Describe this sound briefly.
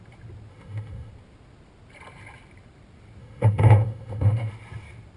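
Hollow knocks and clatter on a fishing boat's deck as gear is handled.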